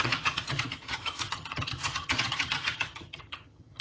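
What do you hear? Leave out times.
Continuous typing on a Keychron K2 mechanical keyboard with Gateron Red linear switches.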